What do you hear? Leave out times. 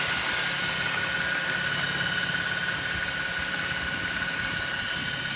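Torqeedo 1003 electric outboard motor running steadily with the boat under way: a constant electric hum with a thin high whine, over the rush of water and wind.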